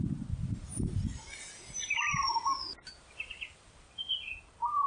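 Wild zebra dove cooing, a short pitched phrase repeated at the start, about two seconds in and near the end. A thin falling whistle from another bird comes between the coos, over a low rumble in the first second and a half.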